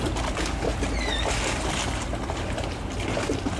Soundscapes > Urban
Venise small Boat Lapping water
Small waves create splashes against gondolas and some creaks / squeaks, on a shore of Venice near San Marco's Square, Venice, Venice, winter 2025 in the night. The evergoing shuttles make some low rumble in the background. AB omni stereo, recorded with 2 x EM272 Micbooster microphones & Tascam FR-AV2
lap, field-recording, close-range, venice, venezia, shore, venise, sea, boat, lapping, waves, splash, gondola, water